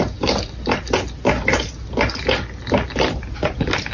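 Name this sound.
dripping water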